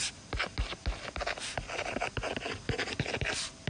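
Stylus writing on a tablet touchscreen: a quick run of light taps and short scratchy strokes, fairly quiet.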